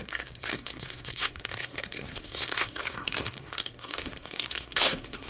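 Foil Magic: The Gathering booster pack wrappers crinkling and tearing as they are opened by hand, a quick run of crackles with a louder one near the end.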